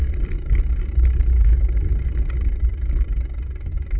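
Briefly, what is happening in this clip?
Cyclo-cross bike ridden fast over grass and dirt, heard through a handlebar-mounted camera: a constant low rumble from the bike and tyres on the rough ground, with scattered knocks and rattles as it jolts over bumps.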